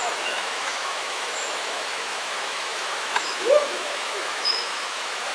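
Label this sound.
birds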